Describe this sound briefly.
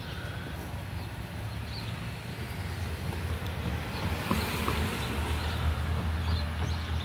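Low steady rumble of an engine running nearby, over outdoor background noise.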